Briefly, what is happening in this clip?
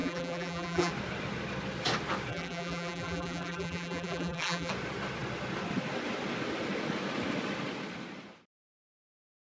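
Engine idling steadily.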